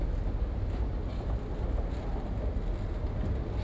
Fengyuan Station, Fengyuan District - At the station platform
At the station platform, Escalator, Station Message Broadcast, The train arrives